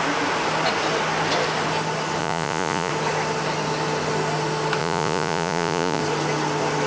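Cabin noise inside a Boeing 757 rolling out on the runway after touchdown: a steady rush of engine and airflow with a constant low hum.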